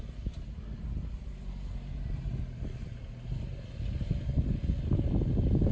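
Gusts of wind buffeting the microphone with a ragged low rumble, easing off in the middle and swelling again near the end, over the faint running of a John Deere utility vehicle driving across the pitch.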